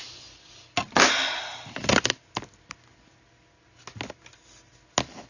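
Makeup containers and brushes handled close to the microphone: a scattering of small sharp clicks and knocks, with a brief scraping rustle about a second in.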